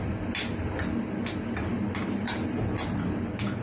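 Light clicks, roughly two a second at uneven spacing, as pieces of dark baking chocolate are dropped into a glass cup.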